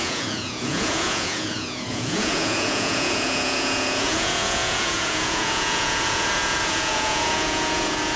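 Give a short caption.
Supercharged 540 cubic inch big-block Chevrolet V8 with a belt-driven roots blower, running on an engine dyno.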